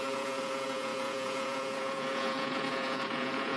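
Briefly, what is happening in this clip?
Ferrari Formula One car's V8 engine.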